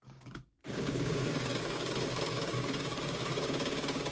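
Cordless drill running an Armeg Pro-Step step drill bit, starting about a second in and cutting steadily into a metal plate. The bit is enlarging an existing hole to the next step size.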